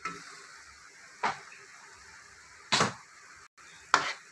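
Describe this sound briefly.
Pork pieces frying with a faint steady sizzle in a metal pot.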